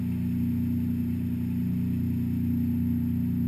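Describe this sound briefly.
Jet boat's Yamaha engine running steadily at cruising speed, an even, unchanging drone.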